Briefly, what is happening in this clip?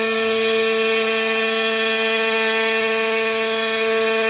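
Stihl two-stroke chainsaw on a milling jig ripping lengthwise through a cedar beam, its engine held at high, steady revs.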